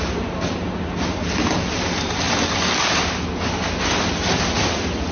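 Plastic bubble-wrap packaging rustling and crinkling as it is pulled off and lifted away, with a sharp crackle about three seconds in.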